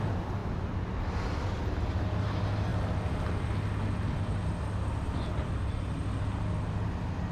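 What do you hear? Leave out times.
John Deere 470G excavator's diesel engine running hard under load while its bucket scrapes and drags soil.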